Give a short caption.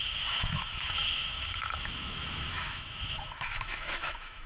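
Airflow buffeting a camera microphone in flight under a tandem paraglider.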